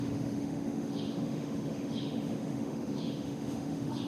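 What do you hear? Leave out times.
Forest ambience.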